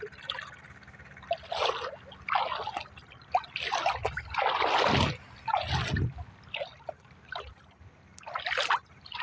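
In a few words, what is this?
river water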